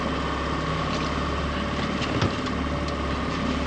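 Small boat's outboard motor idling steadily while the dinghy drifts. A single sharp knock comes about two and a half seconds in.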